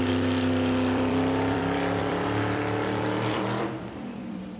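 Racing car engine running with a steady note whose pitch sinks slowly, fading out from about three and a half seconds in.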